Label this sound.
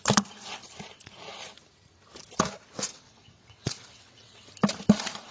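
fish handling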